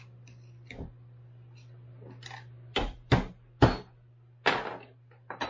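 Hand tools knocking on the crankcase of a 2012 Yamaha YZ250F engine that is being split apart. A few light metallic ticks come first, then about five sharp knocks in the last three seconds, over a faint steady low hum.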